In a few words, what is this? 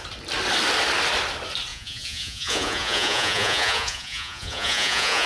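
water sloshing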